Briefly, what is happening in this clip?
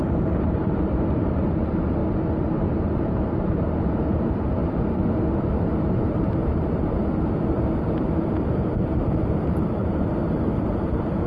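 Steady rushing cockpit noise of a Boeing 737 cruising at high altitude.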